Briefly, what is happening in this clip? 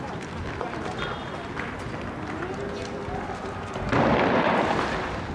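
Shouting voices in the street.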